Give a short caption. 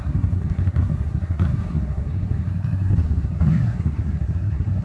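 An ATV engine running steadily close by.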